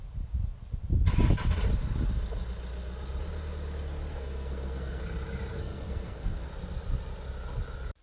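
Wind rumbling on the microphone, then a car engine starts about a second in and settles into a steady idle. It cuts off abruptly near the end.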